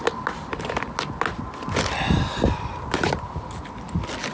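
Fishing gear being handled and packed away: a scattered run of sharp clicks and knocks, with a brief scraping rustle and a few dull thuds about two seconds in.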